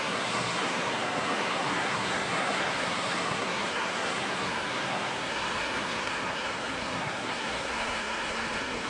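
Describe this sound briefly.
Rain on a city street with motor traffic passing on the wet road: a steady, even hiss.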